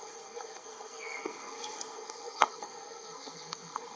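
Steady, faint drone of forest insects, with a short chirp a little after one second and a single sharp click just past halfway.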